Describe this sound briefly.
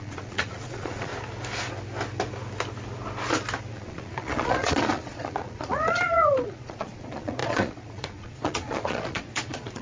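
Cardboard toy box and clear plastic packaging being handled and torn open.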